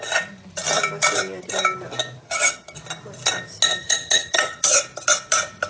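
A metal utensil knocks and scrapes against the inside of a stainless steel pot, scraping cooked white rice out of it. It makes a run of ringing metallic clinks, about three a second, which come closer together in the second half.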